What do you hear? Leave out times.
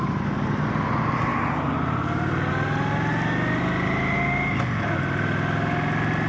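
Cruiser motorcycle engine running on the road, its pitch climbing steadily as it accelerates.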